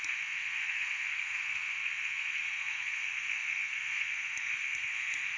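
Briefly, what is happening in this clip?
Steady radio static hiss from a HackRF Portapack receiving in narrowband FM, played through a small salvaged laptop speaker. No station is coming through, as expected from weak reception in a basement.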